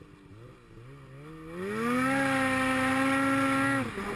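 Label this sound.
snowmobile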